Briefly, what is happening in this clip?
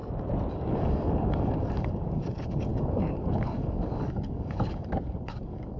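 Wind buffeting the microphone in a loud, steady rumble, with a few sharp knocks scattered through it.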